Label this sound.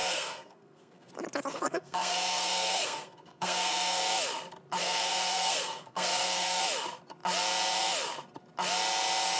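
knife sharpener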